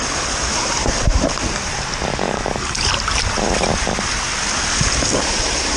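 A largemouth bass let go at the bank splashing back into the pond about two and a half to three and a half seconds in, after a few sharp knocks of handling, over a steady rush of water.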